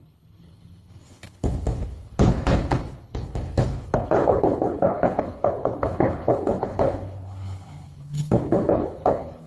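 Gloved hand rapidly tapping and patting on laminate flooring around a foam-injection hole, over a soft spot where the boards lie on an uneven underlayment. It comes as a long run of quick taps, about four a second at its busiest, then a short second run near the end.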